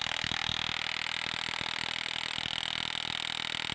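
Milwaukee M18 FUEL 3/4-inch cordless impact wrench hammering steadily in fast, even blows on a large nut that is already bottomed out. The nut barely turns, if at all.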